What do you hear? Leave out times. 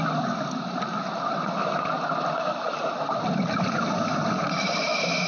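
Scuba regulator breathing underwater.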